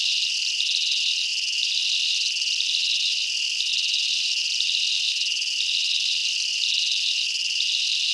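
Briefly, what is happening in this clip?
Steady chorus of insects: a continuous high, shrill trill with a regular pulsing layer just above it, unchanging throughout.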